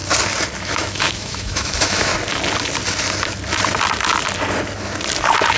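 Dry, gritty red dirt slab crushed and crumbled between the fingers, crunching and crackling, with crumbs and dust sifting down into a basin. It comes in bursts, densest about three and a half and five and a half seconds in.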